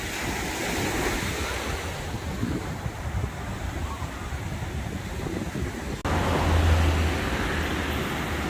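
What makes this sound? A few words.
ocean waves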